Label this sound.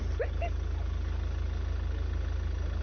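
car engine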